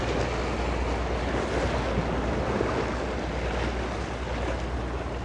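Sea surf washing steadily against the rocks of a breakwater.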